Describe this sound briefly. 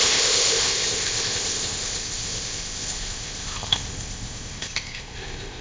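Water poured onto taro frying in masala in a kadai sizzles loudly.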